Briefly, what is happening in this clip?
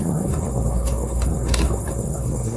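A few faint, light clicks of steel shift forks being handled and seated on a Tremec TR6060 transmission's main shaft, over a steady low hum.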